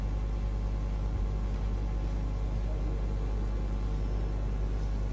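Steady low hum and hiss of a large hall's background and sound system, with one short knock just before the end.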